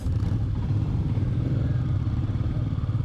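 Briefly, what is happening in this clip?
Motorcycle engine running at low, steady revs while riding a dirt road.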